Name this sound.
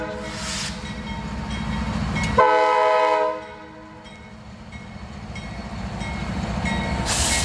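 diesel locomotive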